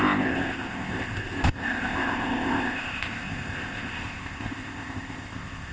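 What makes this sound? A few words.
dirt bike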